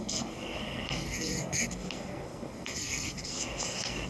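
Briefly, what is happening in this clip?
Pencil writing on paper: short, irregular scratchy strokes and light taps as numbers are written one after another.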